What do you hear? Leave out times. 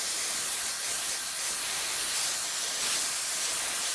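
Hot air rework station blowing a steady hiss over the board, heating the solder under an SD card connector to lift it off.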